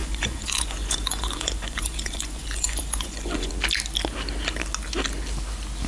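Chewing gum close to a microphone: irregular wet mouth clicks and smacks, with one sharper click about four seconds in.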